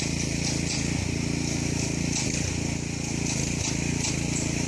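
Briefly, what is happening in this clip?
Small engine running steadily at an even pitch, with high hissing and ticking coming and going over it.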